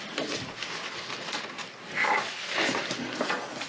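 Light paper-handling sounds: small taps and rustles of paper being positioned and pressed onto a card. One brief, slightly louder sound comes about halfway through.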